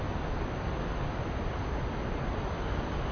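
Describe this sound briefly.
Steady rushing of a mountain river: an even, unbroken hiss of water.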